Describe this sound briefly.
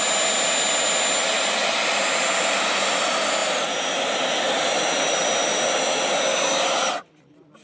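Electric ducted fan of a Freewing Eurofighter Typhoon RC jet running at taxi power.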